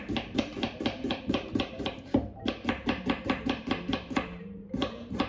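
Chef's knife slicing an onion on a wooden board: quick, even knife strikes against the wood, about five a second, with a short pause near the end.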